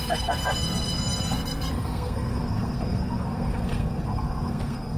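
Outdoor ambience at a lake: a bird gives a quick run of short hooting notes in the first second, over a steady low rumble. A high, thin steady whine runs alongside and stops about two seconds in.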